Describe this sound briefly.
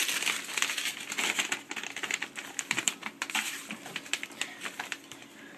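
Crinkling of a clear plastic bag of mixed-bed deionization resin as it is picked up and handled.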